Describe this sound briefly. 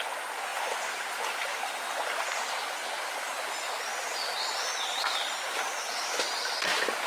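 Stones clacking against stones as river rocks are set down on a pile.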